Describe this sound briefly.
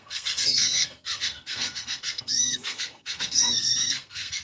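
Bird-lure recording of small garden birds calling over one another, a mix of olive-backed sunbird, common iora, bar-winged prinia and sooty-headed bulbul. Rapid, high, looping chirps repeat almost without pause, with a couple of brief breaks.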